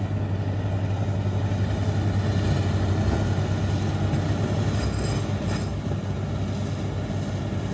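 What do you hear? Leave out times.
Komatsu D85EX crawler dozer's diesel engine running loud and steady under load, with its steel tracks clattering and squeaking as it pushes soil and rock.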